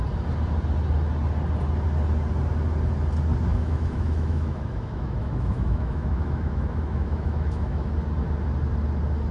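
Steady low drone of engine and tyre noise heard inside the cabin of a moving road vehicle.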